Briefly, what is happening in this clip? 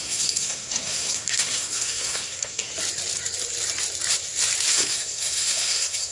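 Scattered metal clicks, scrapes and taps from a screwdriver and hand tools working the clutch pulley and shaft of a Toyota Premio's AC compressor during teardown.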